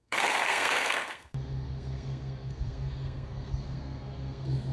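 About a second of rushing wind and road noise from a moving car. After that comes a steady low engine hum with a faint pulse.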